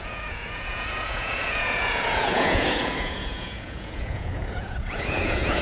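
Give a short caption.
Arrma Kraton 6S RC monster truck's brushless motor whining in repeated runs as it accelerates and slows, its pitch rising and falling with each burst of throttle.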